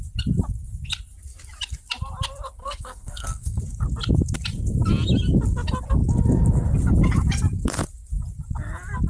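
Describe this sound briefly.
A backyard flock of chickens clucking and calling, with many short calls overlapping irregularly over a steady low rumble.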